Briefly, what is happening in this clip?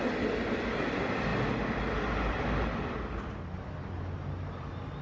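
V/Line N-class diesel-electric locomotive hauling a passenger train past at close range.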